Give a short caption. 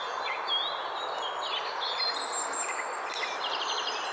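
Small songbirds singing in short, varied high phrases of chirps and falling notes, over a steady rushing background noise.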